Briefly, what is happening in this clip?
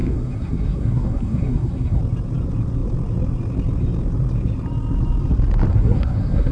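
Steady low road and engine rumble of a Maruti Suzuki WagonR driving, heard from inside the cabin.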